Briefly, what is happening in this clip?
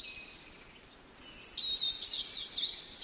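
Dense chorus of rapid, high-pitched falling chirps from wild birds in forest, swelling and fading in waves.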